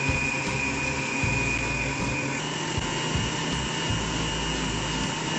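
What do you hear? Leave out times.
Planetary stand mixer's motor running with its whisk beating egg whites to a foam.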